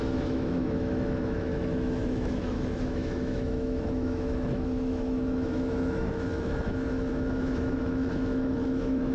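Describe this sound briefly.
Jet ski engine running steadily at cruising speed over a dense rush of noise.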